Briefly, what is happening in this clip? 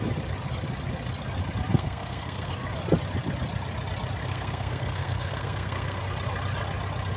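Vintage grey Ferguson tractors running at a steady low rumble as they drive slowly past in procession.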